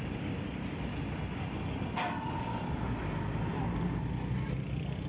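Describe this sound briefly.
Road traffic passing close by on a busy city street, with a bus going past.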